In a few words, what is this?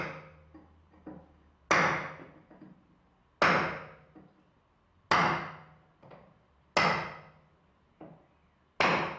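strikes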